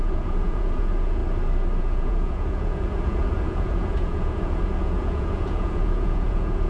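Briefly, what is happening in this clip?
Double-decker bus running, heard from inside on the upper deck: a steady low rumble with a constant hum of several steady tones above it.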